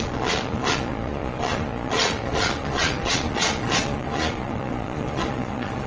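Palette knife scraping paint onto a canvas in a run of about a dozen short scrapes, coming quicker between one and a half and three and a half seconds in, with one more near the end.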